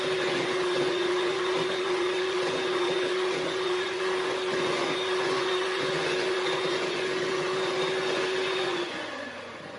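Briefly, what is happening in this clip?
Handheld electric mixer whipping cream filling in a glass bowl. After a short click.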